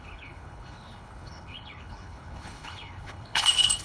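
Birds chirping, then about three and a half seconds in a disc golf disc strikes the basket's metal chains with a loud jangle that rings for about half a second as the disc drops into the basket.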